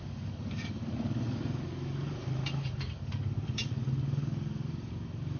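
Steady low machine hum that swells slightly at times, with a few short sharp clicks, the loudest about three and a half seconds in.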